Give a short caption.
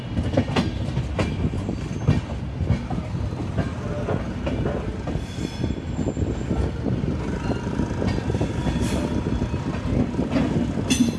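Passenger train running along the track, heard from on board: a steady rumble of wheels on rails with clickety-clack over the joints.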